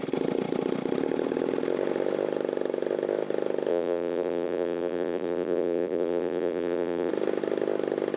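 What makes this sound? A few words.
model aircraft engine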